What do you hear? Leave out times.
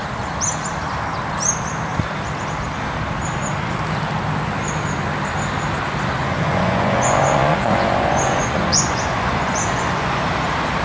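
Comeng suburban electric train pulling away from the station and drawing closer at low speed, heard as a low steady hum under outdoor background noise.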